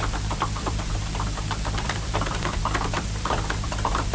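Hoofbeats of horses on a dirt road: a fast, irregular clatter of many small strokes, fairly faint, over a low steady hum.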